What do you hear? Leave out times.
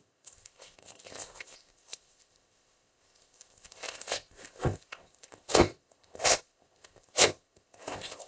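Hands squishing and stretching glossy slime: sticky, irregular crackling pops as the slime pulls apart.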